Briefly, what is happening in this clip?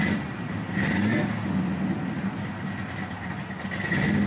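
Classic car's engine idling, its throttle blipped in quick revs.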